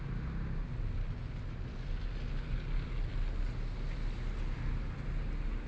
Rainy Day, Traffic Sound, Market selling fruits and vegetables, Binaural recordings, Zoom H4n+ Soundman OKM II
Yilan City, Yilan County, Taiwan